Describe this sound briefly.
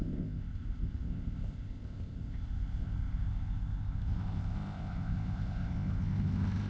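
Off-road vehicle engine running under way, its pitch rising and falling with the throttle.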